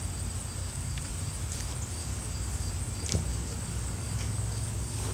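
Insects chirping in a steady, high, even drone over a low steady rumble, with one sharp click about three seconds in.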